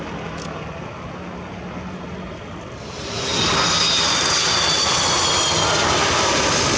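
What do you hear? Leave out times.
Airbus A330 jet engines.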